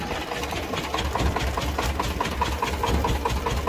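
A sugarcane juice crusher driven by the cart's small engine, running steadily with a low pulsing rumble while a cane is fed through the rollers. A light regular ticking, about four a second, joins in about a second in.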